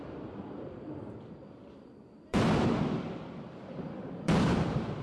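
Fireworks shells bursting: three loud booms about two seconds apart, the first two each trailing off over a second or more, the last shorter and sharper near the end.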